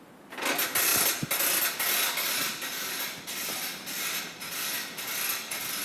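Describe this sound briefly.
Hose reel paying out an oil dispensing hose.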